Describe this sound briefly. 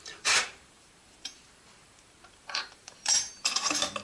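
Cloth rubbing and handling noises as a rag wipes a polypropylene heating pipe dry before fusion welding: a short rustle, more rubbing.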